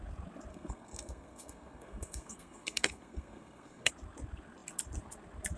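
Mouth noises of someone eating chow mein noodles: chewing and slurping, with sharp clicks of a fork on the plate, several close together a little past the middle.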